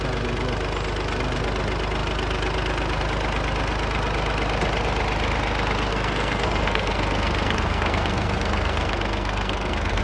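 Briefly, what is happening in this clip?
Massey Ferguson tractor's diesel engine running steadily, driving a brick-making machine through its PTO shaft.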